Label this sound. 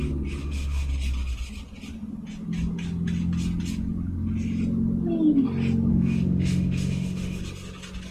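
paintbrush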